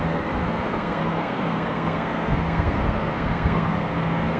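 Wooden spatula stirring diced bottle gourd in a nonstick frying pan, with a few soft knocks, over a steady hiss and low hum.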